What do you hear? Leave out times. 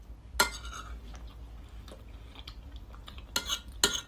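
Metal cutlery clicking and scraping against a plate while scooping angel cake and custard, with soft chewing between.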